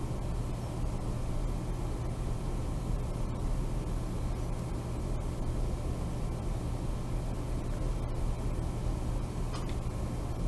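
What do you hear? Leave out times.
A steady low rumble with a hum in it, unchanging throughout.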